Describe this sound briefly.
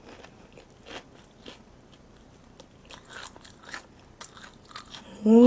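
Chewing and biting into crispy fried chicken, with faint, scattered crunches.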